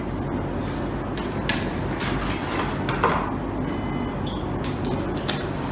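Cut paper shapes being handled on a tabletop: a few short rustles and light taps, the loudest about one and a half and three seconds in, over a steady low background hum.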